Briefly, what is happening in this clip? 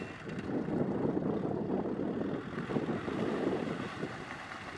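Kubota M6040SU tractor's diesel engine running under load as it pulls a rotary cultivator through wet paddy mud.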